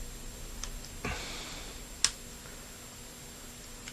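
3D-printed plastic twisty-puzzle pieces clicking and knocking together as they are pressed into a partly built cube. There are a few light clicks, a short scraping knock about a second in, and one sharp click just under two seconds in.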